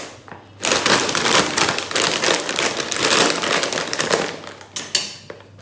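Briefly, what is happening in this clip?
Large foil-lined Lay's potato chip bag crinkling loudly as hands squeeze, turn and pull at it, in repeated bursts with brief pauses between them.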